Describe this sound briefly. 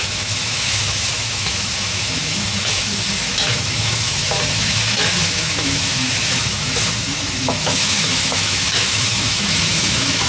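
Julienned chayote and dried shrimp sizzling steadily in a hot wok as a wooden spatula stirs them.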